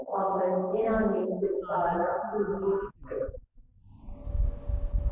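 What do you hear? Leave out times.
A person's voice talking indistinctly.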